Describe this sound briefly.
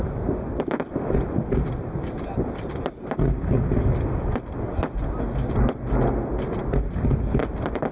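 Fireworks display: aerial shells bursting in a rapid, irregular barrage of sharp bangs and crackles over a steady low rumble.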